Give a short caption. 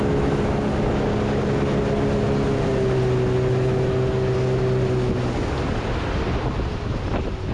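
Motorboat engine running steadily, with wind on the microphone.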